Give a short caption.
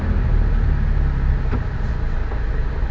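Car engine and road noise heard from inside the cabin while driving.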